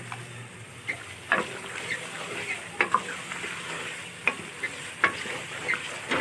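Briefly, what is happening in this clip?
A spoon stirring beef and masala in a cooking pot, scraping and knocking against the pot in irregular strokes over a faint sizzle of frying.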